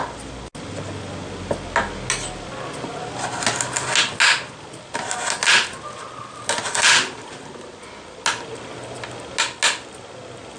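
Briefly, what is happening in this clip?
Small knife chopping carrot on a glass cutting board: irregular sharp clicks of the blade striking the glass, some in quick runs and a few louder taps.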